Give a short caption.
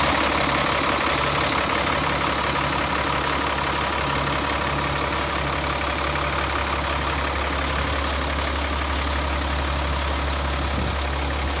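Caterpillar 3126 inline-six turbo diesel in a Freightliner ambulance idling steadily, a constant low hum with no revs.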